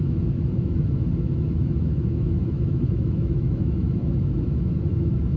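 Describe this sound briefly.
Steady cabin rumble of a Boeing 777-200 in flight, from its engines and the airflow, heard inside the passenger cabin, with a faint steady high tone over it.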